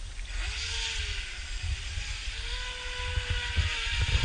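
Brushless electric motor of an Atomik Barbwire RC boat whining as it runs across the water, the pitch rising, holding and dropping as the throttle changes, over a hiss of hull spray and a low rumble.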